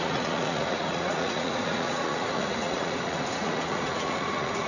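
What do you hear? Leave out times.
Reversing beeper of a model RC truck's sound module.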